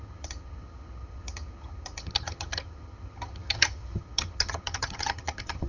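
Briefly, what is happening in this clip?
Computer keyboard typing: scattered keystrokes.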